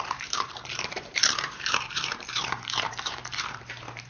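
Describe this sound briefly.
A dog crunching and chewing crunchy twisted pasta snacks, in an irregular run of crisp crunches and bites.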